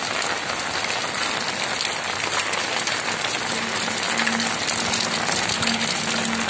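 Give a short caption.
Heavy rain falling steadily: a constant hiss with many close drops tapping.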